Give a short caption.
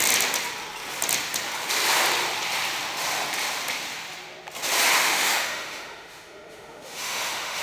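Airsoft guns firing in short rapid bursts, with thuds and knocks among them, and people's voices.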